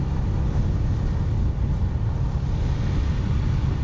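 Motorcycle riding at road speed: a loud, steady low rumble of wind buffeting the microphone over the bike's running noise.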